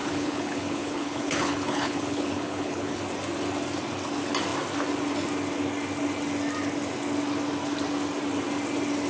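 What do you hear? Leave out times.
Mutton masala sizzling in oil in a clay handi as its liquid cooks off during the bhuna stage.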